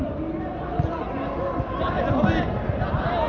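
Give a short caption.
Football stadium crowd noise with occasional dull thuds of the ball being kicked.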